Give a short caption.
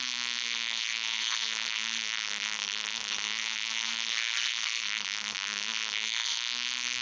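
Half-size 0.47 cc replica of the ED Bee Mk 1 two-stroke model diesel engine running on a test stand with its propeller spinning: a loud, steady high buzz.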